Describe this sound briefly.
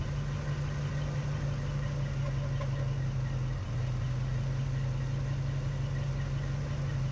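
International Scout V8 idling steadily at operating temperature.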